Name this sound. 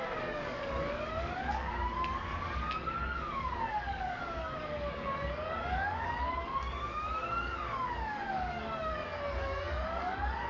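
siren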